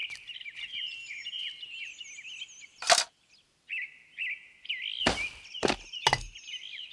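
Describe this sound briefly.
Songbirds chirping and twittering without a break.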